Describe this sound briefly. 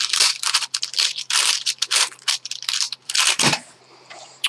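White plastic Witeden 3x3x9 cuboid puzzle clicking and clacking as its layers are turned rapidly by hand.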